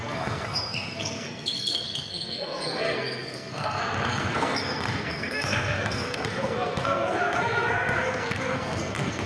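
Indoor pickup-style basketball game on a hardwood gym floor: the ball bouncing as it is dribbled, sneakers squeaking in short high chirps, and players' voices calling out over the play.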